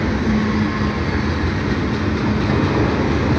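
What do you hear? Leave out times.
A freight train's tank cars and boxcars rolling past at steady speed, their steel wheels making a continuous, even noise on the rails.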